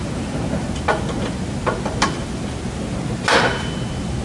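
Metal swing-frame tubes clicking and knocking against each other as one tube is slid into another, a few separate ticks with one sharp clack about two-thirds of the way through that rings briefly.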